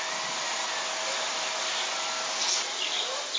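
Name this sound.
noise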